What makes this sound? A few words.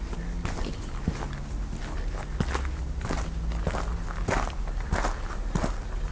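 footsteps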